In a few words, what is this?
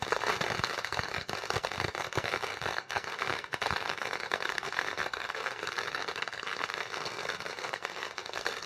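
firecrackers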